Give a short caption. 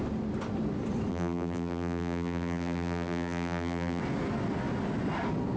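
Airbus A380 cabin noise in flight: a loud, steady low rumble of engines and airflow, with a few faint clicks here and there.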